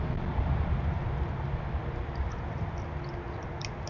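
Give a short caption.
Low, steady outdoor background rumble that slowly fades.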